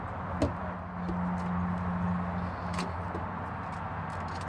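A steady low mechanical hum, strongest for the first half, with a few short sharp clicks scattered through it.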